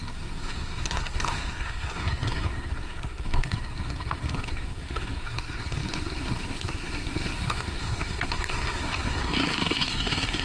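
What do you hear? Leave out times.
Kawasaki four-stroke dirt bike engines being ridden.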